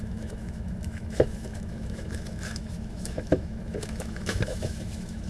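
Hands handling a plastic-wrapped Blu-ray steelbook case: a few sharp clicks and faint crinkles of the case and its wrapping, the loudest click about one and a half seconds in, over a steady low hum.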